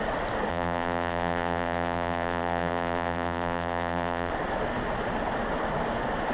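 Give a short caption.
A shallow mountain river rushing over rocks in small rapids.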